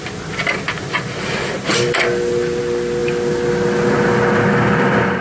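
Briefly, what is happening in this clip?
Light clicks and taps against a wire-mesh cage and its lever.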